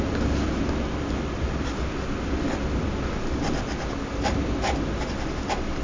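Light scratching of drawing strokes on paper, as the fountain-pen drawing is worked and its ink bled, over a low steady hum.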